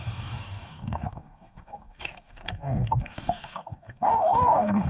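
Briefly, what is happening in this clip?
Scuba diver breathing through a regulator underwater.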